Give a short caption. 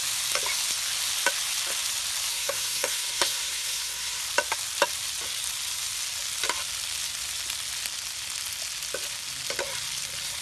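Pork pieces sizzling in hot oil in a nonstick frying pan, with a steady hiss, as a metal spatula stirs them.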